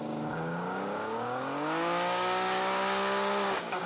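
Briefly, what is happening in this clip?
BMW E46 3 Series convertible's engine being revved on a chassis dyno. It holds briefly at steady revs.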